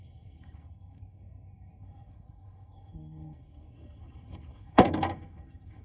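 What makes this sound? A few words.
splash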